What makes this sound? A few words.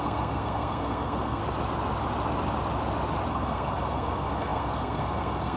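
lock paddle gear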